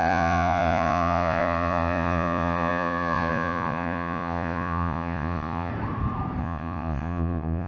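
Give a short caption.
2020 E-One Typhoon fire engine's motor running.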